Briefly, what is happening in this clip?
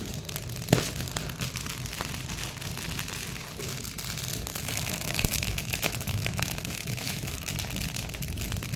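Wood fire crackling in a brick fire pit: dense, irregular small crackles and pops.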